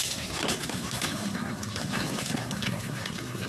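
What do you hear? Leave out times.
Dog swimming.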